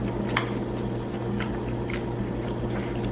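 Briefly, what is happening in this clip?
A person chewing a mouthful of sausage and mashed potatoes, with a few soft wet mouth clicks and smacks over a low steady hum.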